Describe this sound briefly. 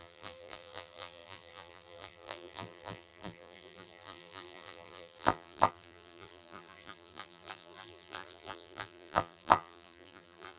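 A large knife chopping cassava roots on a wooden block.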